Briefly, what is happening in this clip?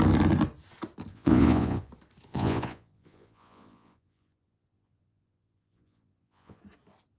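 A cardboard delivery box being torn open.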